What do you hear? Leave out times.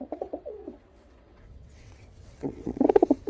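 Pigeons cooing in a run of low, throaty, repeated calls.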